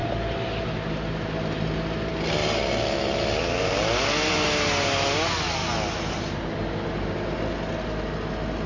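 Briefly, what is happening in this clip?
A vehicle engine running throughout.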